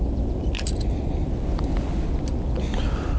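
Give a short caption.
Fishing rods and reels being handled in an aluminium jonboat, giving scattered light clicks and knocks.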